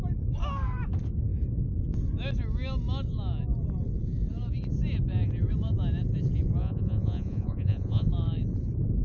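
Steady low rumble of wind buffeting the microphone on an open fishing boat on the water, with people's voices talking indistinctly over it.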